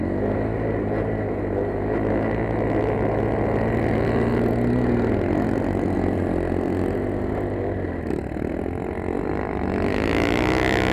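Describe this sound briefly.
Motoland XR 250 enduro motorcycle's single-cylinder four-stroke engine running under load in snow, its revs rising and falling as the rider works the throttle.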